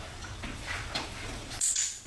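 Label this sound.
clicker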